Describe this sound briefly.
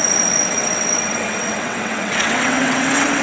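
Heavy-haul truck's diesel engine running as it drags an oversized load slowly past.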